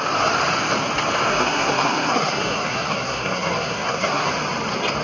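Chevrolet S10 pickup's engine running steadily at low revs as it crawls through deep mud, under a constant rushing noise.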